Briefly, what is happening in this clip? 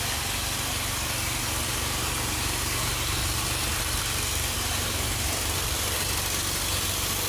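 A vehicle engine idling, a steady low hum throughout.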